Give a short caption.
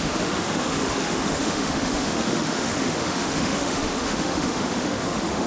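A steady, even rush of running water.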